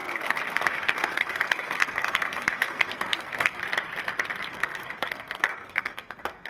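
An audience applauding, a dense run of hand claps that thins out and dies away near the end.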